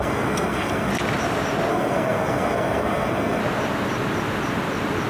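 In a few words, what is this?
lighter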